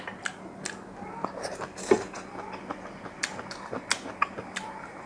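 Close-miked eating sounds: a person chewing boiled cabbage, with a scatter of short wet mouth clicks and smacks and one louder smack a little past halfway.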